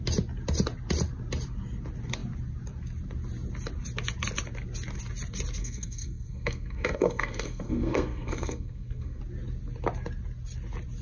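A thin hand tool scratching and scraping at a plaster dig block, chipping it away in short irregular strokes, with the plastic sheeting underneath crinkling. A couple of louder, sharper scrapes come about seven and eight seconds in.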